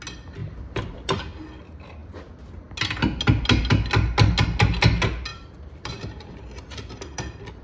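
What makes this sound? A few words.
hand tools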